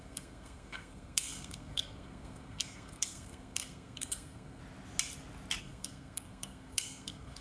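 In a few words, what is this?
bolt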